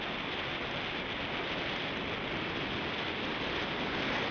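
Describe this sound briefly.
Wind buffeting the microphone of a bicycle-mounted camera on a fast road descent, a loud steady rush.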